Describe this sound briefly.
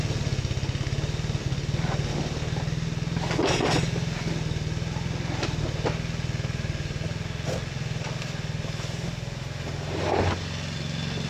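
A wet moose hide being handled and spread over a metal bed-spring drying frame, giving scattered knocks and rustles.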